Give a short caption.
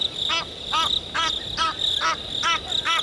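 A steady, high-pitched chorus of crickets and other insects in the evening bush.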